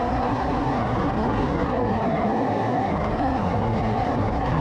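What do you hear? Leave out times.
McLaren 12C's twin-turbo V8 through a Milltek exhaust at full throttle.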